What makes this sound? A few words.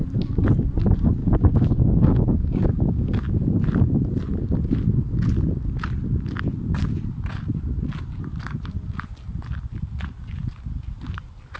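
footsteps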